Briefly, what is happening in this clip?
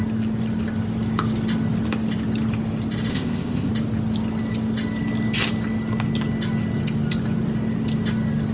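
Close-miked eating: wet chewing and small mouth clicks as a person bites into and chews sauce-coated corn on the cob, over a steady low hum.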